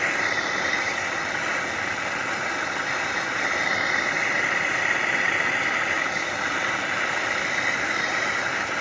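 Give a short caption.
MAPP gas torch on a hose burning with a steady hiss as its flame heats an aluminum coil joint for brazing.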